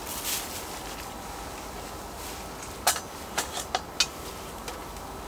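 Kimchi being laid onto a metal cauldron-lid griddle beside raw pork, with a soft shuffle about half a second in and four sharp clicks and taps a little past halfway. A steady outdoor background hum runs underneath.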